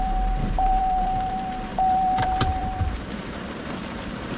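Car's warning chime sounding a steady tone that restarts about every second and a bit, stopping about three seconds in, with a couple of sharp clicks just before it stops. Underneath is the hiss of heavy rain on the car.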